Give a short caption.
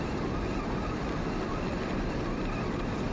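Steady low rumble of wind on an action camera's microphone, with no distinct events.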